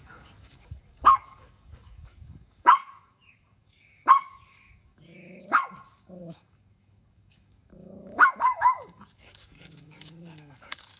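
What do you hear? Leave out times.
Dogs barking.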